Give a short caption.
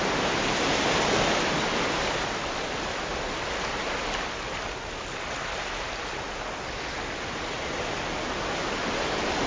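Sea waves washing onto the beach.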